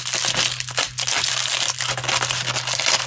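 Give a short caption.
A cardboard box wrapped in packing tape being torn open by hand: repeated ripping of cardboard and tape with crackling and crinkling, in uneven bursts.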